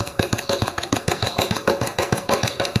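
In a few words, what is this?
spoon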